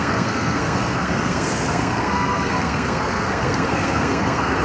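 Steady outdoor city background noise: an even, low rumble of distant traffic with no distinct events.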